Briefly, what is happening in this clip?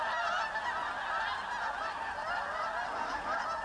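A large flock of geese calling continuously, many overlapping honks forming a dense, steady chorus.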